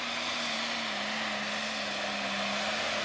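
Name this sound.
tractor engine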